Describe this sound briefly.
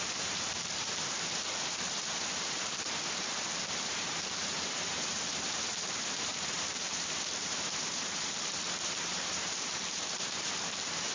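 Gentle rain falling steadily, an even hiss with the ticks of single drops here and there.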